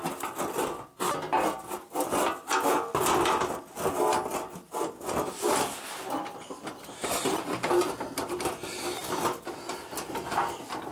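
Handlebars being tried in place on a mini tractor's metal frame by hand: steady scraping and rubbing with many small clunks and knocks of parts against one another.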